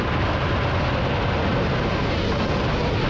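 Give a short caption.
Onboard sound of a 7-inch FPV quadcopter in flight: the steady whine of its brushless motors and three-blade props over heavy wind rush on the action camera's microphone. The whine's pitch shifts slightly up and down a few times.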